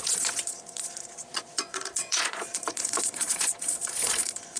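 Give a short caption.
Hands handling a plastic cable drag chain, PVC tubing and small bracket hardware: scattered small clicks, taps and rattles.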